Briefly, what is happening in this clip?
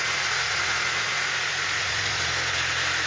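Corded electric jigsaw cutting through a wooden board, its motor whining steadily over the rattle of the blade.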